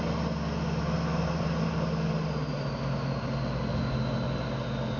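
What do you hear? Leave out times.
1990 Ford 946 four-wheel-drive tractor's diesel engine running as it drives.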